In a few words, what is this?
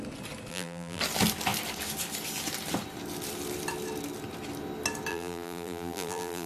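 plastic bag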